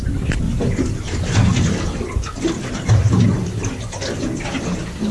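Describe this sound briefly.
Sea water lapping and sloshing against the side of a small boat's hull, with an uneven low rumble of wind on the microphone.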